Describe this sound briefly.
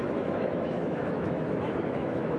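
Jet noise from the Frecce Tricolori's Aermacchi MB-339 jets flying in formation.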